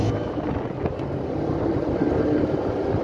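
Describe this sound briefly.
Motorcycle engine running while riding, with wind rushing over the microphone.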